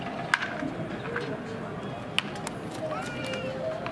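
Open-air ballpark practice ambience: a steady background of distant voices, broken by two sharp cracks about two seconds apart. A short high-pitched call sounds near the end.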